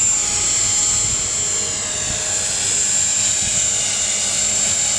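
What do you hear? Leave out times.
HK 450 clone of the Align T-Rex 450, an electric RC helicopter, in flight: a steady high whine from the motor and gears over the continuous whir of its rotor blades.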